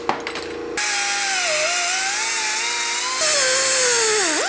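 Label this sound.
grinder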